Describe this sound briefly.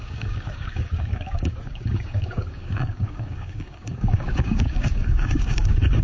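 Water gurgling and sloshing around a freediver's underwater camera in a river.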